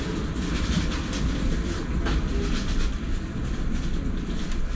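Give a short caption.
Inside a London double-decker bus.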